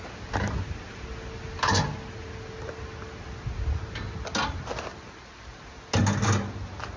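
Scattered metal knocks and clinks from a drum smoker being worked by hand: one sharp clink with a short ring about one and a half seconds in, and a quick cluster of knocks near the end.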